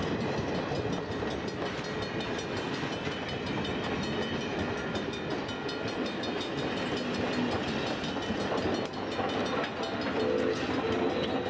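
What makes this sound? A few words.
steam whistle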